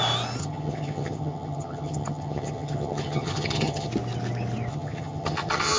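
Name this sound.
power drill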